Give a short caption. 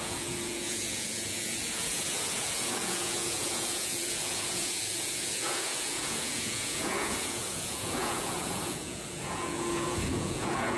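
Hydraulic presses of a stainless-steel tray forming line running: a steady hiss and hum from the hydraulic power units, the hum dropping out now and then, with a few short knocks and clanks.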